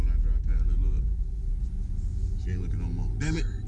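Steady low rumble of a car's engine and tyres heard inside the cabin while driving, with a man's voice murmuring over it.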